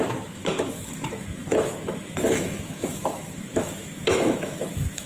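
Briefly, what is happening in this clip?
Wooden spatula stirring and mashing boiled, spiced potato in a nonstick pot.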